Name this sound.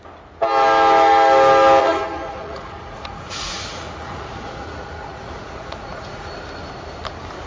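freight train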